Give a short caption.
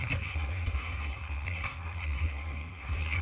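Motorcycle riding along a gravel road, its engine and tyre noise mixed with wind buffeting the microphone.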